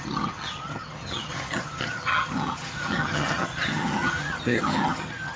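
Pigs grunting in a bamboo pen, short grunts scattered irregularly. Over them a short high chirp that rises and falls repeats about once a second.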